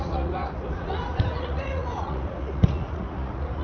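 Live football-pitch sound: players' shouts and calls, with a single sharp thud of the ball being kicked nearly three seconds in and a softer thud about one and a half seconds in.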